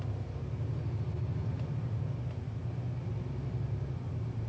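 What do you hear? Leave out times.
Cummins ISL9 diesel engine of a 2012 NABI 416.15 transit bus heard from inside the bus, running as a steady low rumble.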